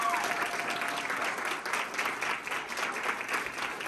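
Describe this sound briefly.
Audience applause: many people clapping steadily.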